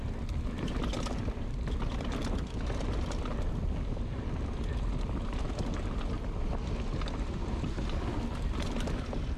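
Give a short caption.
Wind buffeting the microphone and the rush of a mountain bike's tyres rolling over a dirt flow trail, with frequent short knocks and rattles from the bike over bumps.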